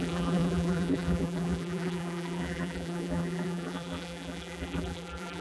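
Propeller aircraft flying overhead, its engine a steady drone that fades out after about four seconds. A few low bumps hit the microphone about a second in.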